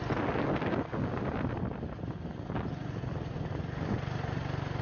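Small engine of an off-road vehicle running steadily as it is ridden along a dirt track.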